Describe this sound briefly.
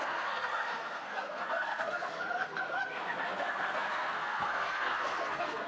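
Studio audience laughing: a long, unbroken wave of laughter from many people.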